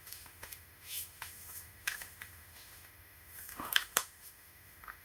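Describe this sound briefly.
Scattered clicks, scrapes and snaps of a hard plastic iBlason Armorbox case being pried off a dummy Samsung Galaxy Z Flip 6.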